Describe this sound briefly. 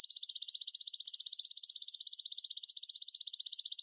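Belalang raja (king grasshopper) calling in a fast, dense, unbroken high-pitched buzz of very rapid pulses, held steady.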